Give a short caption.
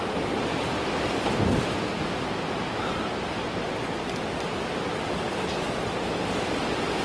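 Steady storm noise of wind and rain.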